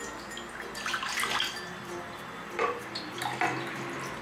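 Water poured from a plastic bottle into a glass and from the glass into an aluminium kadhai, with two sharp clicks near the middle.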